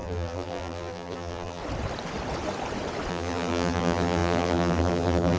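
Ocean waves washing in at the shore: a steady rushing of water that swells louder in the second half.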